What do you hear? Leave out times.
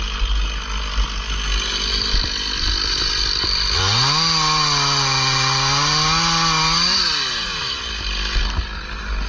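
Stihl chainsaw cutting through a walnut trunk, the engine's pitch rising and dipping as it bogs under load and recovers.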